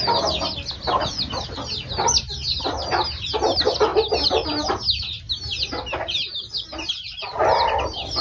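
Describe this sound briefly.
A flock of chicks peeping nonstop in quick, short falling chirps, with hens clucking in irregular bursts underneath.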